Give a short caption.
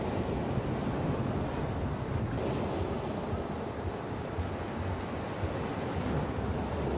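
Ocean surf breaking and washing up a sandy beach: a continuous rush of water that swells and eases as each set of waves comes in.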